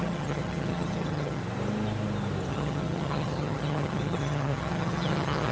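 Low, steady engine hum from a distant vehicle or machine, pulsing about once a second, with faint small-bird chirps above it; the noise swells near the end as something comes closer.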